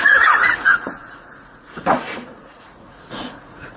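Maltese puppy giving a brief, high-pitched, wavering whine in the first second, followed by a few faint taps.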